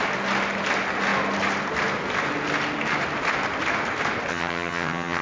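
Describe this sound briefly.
Large theatre audience applauding steadily, the many hand claps merging into an even pulse.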